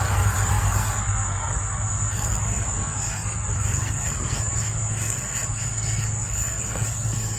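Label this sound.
insects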